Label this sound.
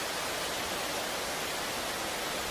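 floodwater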